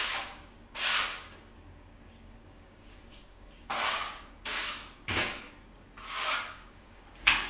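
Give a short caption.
Trowel scraping and spreading tile adhesive across a wall board in repeated short, irregular strokes.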